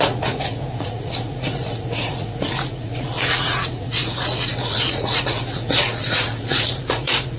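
A spoon stirring thick cornbread batter in a stainless steel bowl: soft, repeated scraping strokes against the metal, with a sharper clink about six and a half seconds in.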